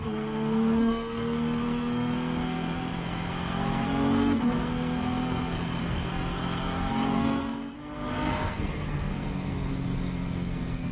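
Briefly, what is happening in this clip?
Sports-prototype race car's engine heard from the cockpit under hard acceleration. Its pitch climbs and drops abruptly at each upshift several times.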